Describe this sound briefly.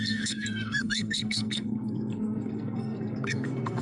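A very young puppy squeaking.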